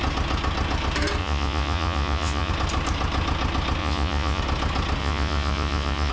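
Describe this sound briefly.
Tomo Vinković TV 731 tractor engine running steadily with a fast, even beat.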